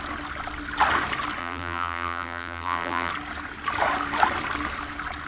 Povoa Das Leiras, Canalisation - Canalisation Povoa Das Leiras
Portugal